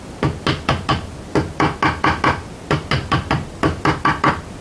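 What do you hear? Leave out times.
Rubber mallet tapping the camshaft timing sprocket and its chain into place on a Skoda 105 engine block.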